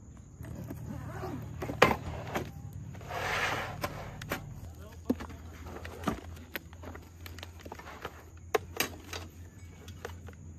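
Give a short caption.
Scattered sharp clicks and knocks of camping gear being handled: a compact portable gas stove and its hard plastic case are taken out and set down on a wooden bench.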